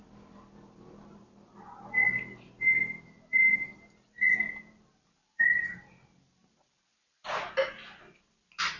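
Five short whistled notes at one pitch, spaced a little under a second apart, the last slightly falling; near the end a few short sharp clicks and smacks.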